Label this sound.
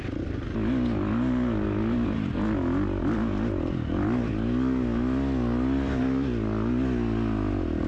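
dirt bike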